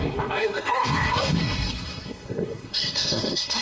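A brief voice in the first second, then, about three seconds in, Sweep the glove puppet's squeaker voice: a run of very high, sharply rising squeaks.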